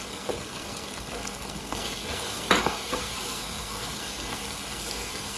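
Mutton pieces in masala frying in oil in a karahi, sizzling steadily while being stirred and scraped with a spatula at the bhuna stage, where the meat is fried down until dry. One sharp clack a little under three seconds in.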